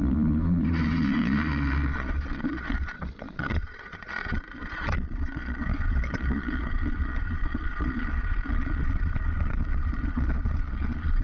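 Low, muffled rumble of wind and road noise picked up through a GoPro's sealed waterproof case while cycling. It dips about two and a half to four and a half seconds in, where a few sharp knocks sound, then runs steady again.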